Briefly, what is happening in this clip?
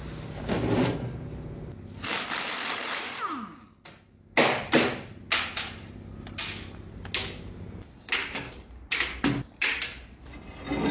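Pneumatic impact wrench (rattle gun) undoing the plough bolts that hold a grader blade's cutting edges, in several bursts of rapid hammering with short gaps between, along with metal knocks and clanks of steel on steel.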